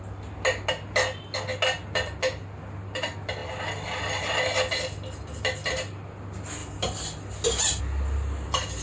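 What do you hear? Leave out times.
Metal palette knife clinking and scraping against a stainless steel bowl and a metal cake turntable while whipped-cream frosting is smoothed and wiped off the blade. Sharp clinks come one at a time and in quick runs, with two longer stretches of scraping.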